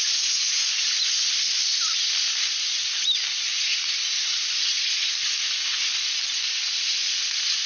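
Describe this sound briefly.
Soap foam in buckets fizzing and crackling as its bubbles burst: a steady high hiss with scattered sharper crackles and clicks.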